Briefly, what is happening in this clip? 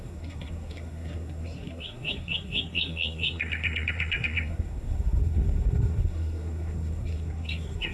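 Common nightingale singing: separate phrases of rapidly repeated notes, a drawn-out whistle and a buzzy note.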